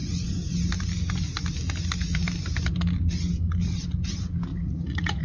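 Aerosol can of Rust-Oleum paint-and-primer spray paint hissing in short bursts as a steel target is repainted, with scattered light clicks and a steady low rumble underneath.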